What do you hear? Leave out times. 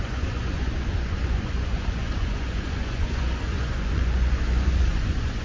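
Heavy rain pelting on an umbrella overhead, a steady even hiss with a continuous low rumble underneath.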